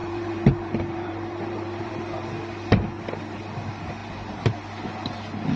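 A handful of sharp clicks and knocks as hands press on and work the plastic dashboard trim, the loudest about two and a half seconds in, over a steady low hum.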